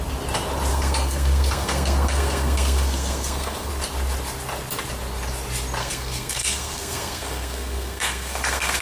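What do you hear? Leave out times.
Scattered light clicks and taps of hand work on the engine.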